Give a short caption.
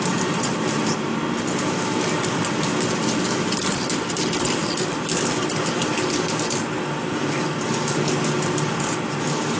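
White paint being sprayed onto a plastic model hull: a steady spray hiss that drops briefly a few times, over a constant low hum.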